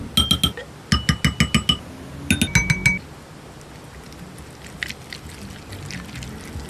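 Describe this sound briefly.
A kitchen knife chopping yellow pickled radish on a wooden cutting board.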